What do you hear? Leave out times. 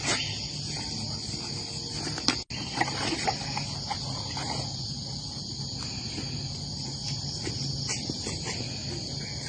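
Insects droning steadily in a rubber plantation, one continuous high-pitched buzz.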